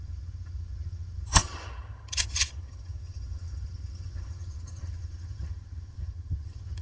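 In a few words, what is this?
shotgun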